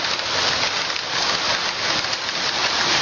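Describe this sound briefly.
O scale two-rail model trains running on the layout: metal wheels rolling on the rails make a continuous rushing clatter full of small clicks.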